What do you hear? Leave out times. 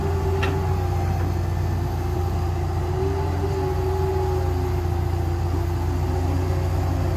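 Heavy diesel construction machinery running steadily with a deep rumble and a thin whine that wavers slightly in pitch.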